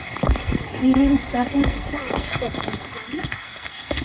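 Footfalls of children in sandals landing on flat stepping stones in a shallow creek: a few sharp knocks, the loudest a little over two seconds in.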